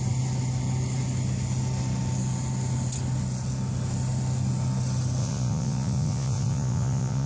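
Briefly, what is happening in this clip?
A tractor driving an OMARV TER 190 Extra mower-collector as it cuts and gathers wild grass: a steady machine drone of engine and cutting rotor, with a constant low hum that stays at one pitch and level.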